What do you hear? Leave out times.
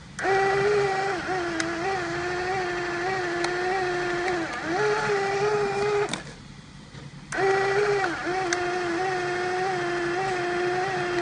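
Small electric motor in a Polaroid camera converted for Instax Wide film, driven from an Arduino, running with a steady whine that wobbles slightly in pitch.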